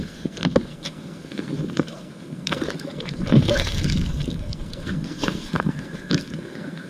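Scattered knocks and clatter of fishing gear and a measuring mat being handled on a fishing kayak, with a louder splash about three and a half seconds in as a fish is pulled from the water beside the kayak.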